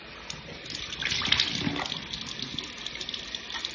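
Cold water running from a bathroom tap into the sink, with irregular splashing as hands bring water up to rinse face wash off the face.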